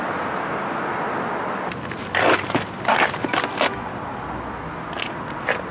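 Cloth rustling and scuffing as a cotton T-shirt is pulled on over other clothes: a cluster of short crunchy rustles between about two and three and a half seconds in, and two smaller ones near the end, over a quiet steady outdoor background.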